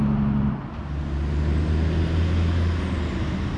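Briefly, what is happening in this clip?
Heavy diesel semi-trucks driving past close by, engines pulling hard under load.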